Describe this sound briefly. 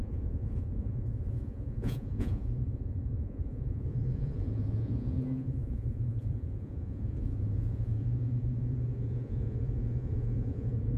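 Car cabin noise while driving: a steady low engine and road rumble, with the engine note rising and falling as the car speeds up and slows.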